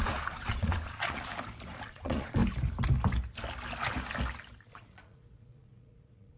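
Water sloshing and splashing in a plastic basin as Malabar spinach (alugbati) leaves and a piece of squash are swished and rubbed clean by hand. The splashing is irregular and stops about two-thirds of the way through, leaving only a faint steady hum.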